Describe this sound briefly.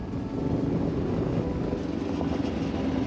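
Honda Transalp 700's V-twin engine, fitted with a decat header, running at road speed, heard from on board with wind rush; the revs climb several times as the bike accelerates.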